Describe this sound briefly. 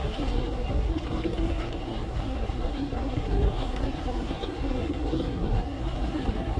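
Wind buffeting a bike-mounted camera's microphone over the steady rumble and hum of a gravel bike rolling along.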